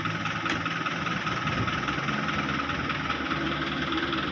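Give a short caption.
Diesel engines of a CAT mini excavator and a concrete mixer truck running steadily together as the excavator loads material.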